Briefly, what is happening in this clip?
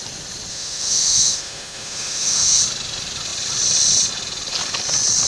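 Insects calling in a pulsing chorus.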